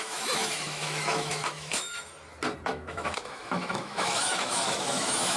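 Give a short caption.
Electric drill boring holes into a steel plate table top: a few clicks.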